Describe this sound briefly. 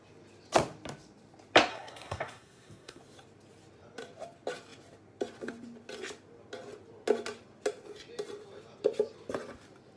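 Bread machine kneading cocoa into bread dough.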